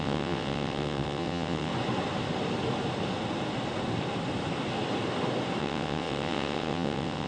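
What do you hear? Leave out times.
Steady rushing of the Moconá Falls cascading along the river and the churning whitewater below them.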